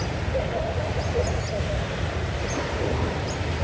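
Seaside ambience: a steady low rumble of wind and surf, with short, high bird chirps about once a second.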